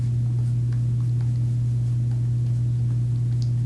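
A steady low hum throughout, with a few faint, light ticks of a paintbrush dabbing on canvas, the clearest near the end.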